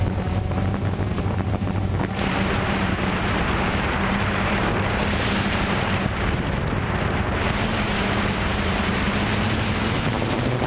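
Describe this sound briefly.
DJI Phantom 2 quadcopter's four brushless motors and propellers droning, heard from the GoPro mounted on the drone, with wind rushing over the microphone.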